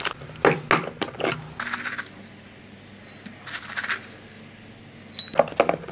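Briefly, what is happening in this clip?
Clear plastic zip bag crinkling as it is handled and filled with dried herbs and leaves poured from a plastic scoop, the dry leaves rustling into the bag. The crinkling comes in three busy stretches separated by quieter pauses.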